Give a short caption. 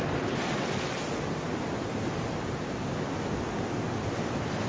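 Ocean surf breaking and washing among rocks on a sandy beach.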